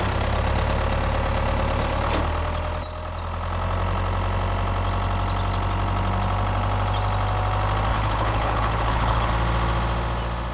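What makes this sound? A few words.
tractor engine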